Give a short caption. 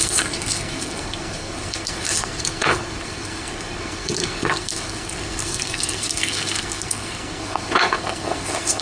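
Hands rinsing vegetables in a small bowl of water.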